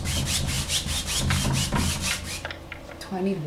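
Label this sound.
paint brush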